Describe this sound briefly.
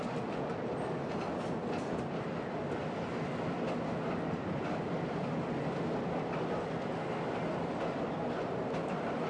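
Chicago L rapid transit train running, heard from inside the car: steady wheel and rail noise.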